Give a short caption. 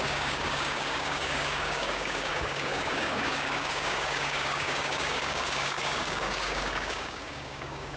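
Water rushing and trickling along a sailing catamaran's hulls as it moves slowly through a calm sea, with a low steady hum underneath.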